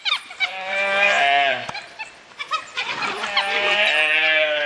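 Gaur bawling in distress while dholes attack its calf: two long, loud moo-like calls that drop in pitch at the end, with a few short sharp clicks near the start.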